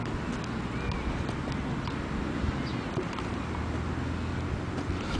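A football struck by a player's boots while he juggles it: a handful of sharp, irregular thuds of foot on ball, the hardest about three seconds in, over a steady low outdoor rumble.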